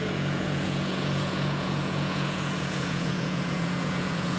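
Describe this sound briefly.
Kirovets K-700 tractor's heavy diesel engine running hard under load while pulling a weight sled.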